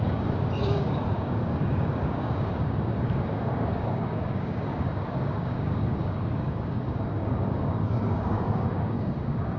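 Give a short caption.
Steady rushing outdoor background noise with no distinct events.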